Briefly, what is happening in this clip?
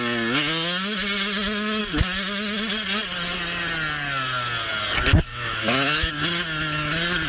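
Motocross dirt bike engines revving up and down as they ride the track, the pitch climbing and dropping again and again through gear changes over a steady high engine whine.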